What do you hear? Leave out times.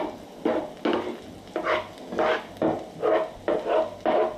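Wooden spatula scraping and knocking on a Tefal Maxi Plancha electric griddle plate, stirring chopped food that sizzles in hot oil.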